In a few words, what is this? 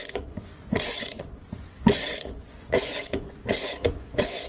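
ratchet wrench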